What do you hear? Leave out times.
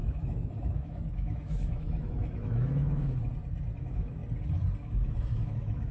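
Engines of classic American muscle cars rumbling as they pull slowly past in a line.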